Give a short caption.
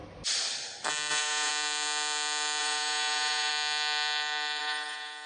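TIG welding arc on aluminium.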